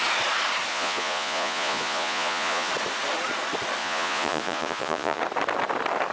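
Wind rushing over the microphone of a moving car, with tyre hiss on a wet road beneath it. About halfway through the wind turns rough and choppy, buffeting the microphone.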